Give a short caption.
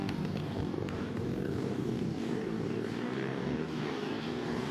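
Several flat track motorcycles racing around a small dirt oval. Their engines rev up and back off again and again, the overlapping notes rising and falling in pitch.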